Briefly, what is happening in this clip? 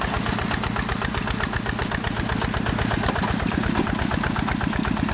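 Yanmar diesel engine of a Quick G1000 hand tractor running steadily under load as the tractor plows a flooded rice paddy, with a fast, even engine beat.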